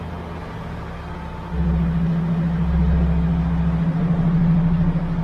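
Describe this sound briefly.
MAN truck's diesel engine running at low speed while the truck manoeuvres.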